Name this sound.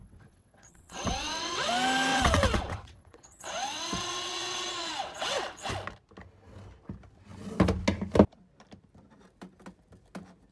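cordless drill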